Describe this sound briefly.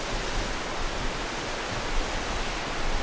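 Steady rushing of a waterfall tumbling down a rocky gorge below, with uneven low rumbling from wind buffeting the microphone.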